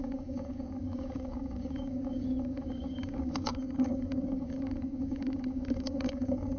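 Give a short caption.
Mountain bike being ridden along a trail: a steady hum with a low rumble underneath, and scattered clicks and rattles as the bike goes over the ground.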